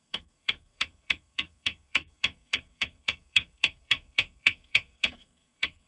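Small hammer tapping steadily on a wooden dowel, about three quick light taps a second, driving a lubed lead slug down a Mosin-Nagant rifle's bore to slug it for its groove diameter.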